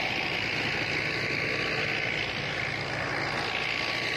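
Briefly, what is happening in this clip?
New Holland 640 tractor's diesel engine running steadily under load, driving a thresher through its power take-off, with the thresher running alongside it.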